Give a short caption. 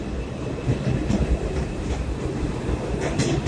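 R142 subway train running, a steady rumble with wheels clicking over the rail joints, growing louder as it picks up speed.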